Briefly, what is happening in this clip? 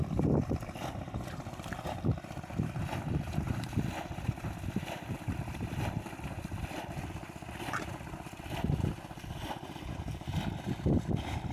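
Wind buffeting the microphone in a low, uneven rumble, with irregular sloshing and squelching as hands grope through shallow muddy water.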